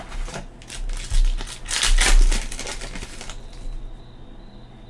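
A plastic trading-card pack wrapper crinkling and tearing as it is opened. The crackling rustle peaks about two seconds in and dies away after about three and a half seconds.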